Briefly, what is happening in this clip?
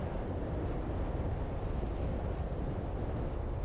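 Steady road and wind noise of a car driving: a dense, even rumble with no breaks.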